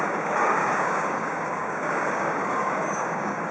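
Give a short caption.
Wagons of a rolling-road freight train, lorries loaded on low-floor flat wagons, running past: a steady noise of wheels on rail, with a few brief, faint wheel squeals on the curve.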